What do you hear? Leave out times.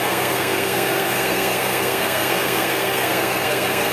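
Boat engine running at a steady speed: an unchanging drone with no rise or fall in pitch.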